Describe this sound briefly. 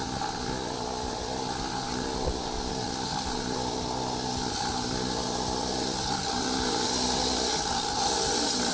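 High-pressure sewer jetter running steadily as its hose is fed down a manhole: the pump engine's steady hum with a water-jet hiss.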